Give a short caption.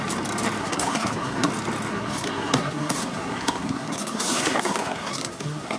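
Land Rover Discovery Mk1 driving over rough off-road ground, heard from inside the cabin.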